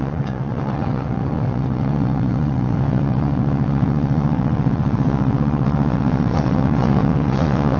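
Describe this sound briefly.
Harley-Davidson V-twin motorcycle engine running steadily at low town speed, heard from the rider's seat with road and wind noise.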